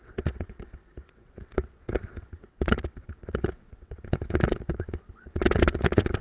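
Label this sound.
dog cart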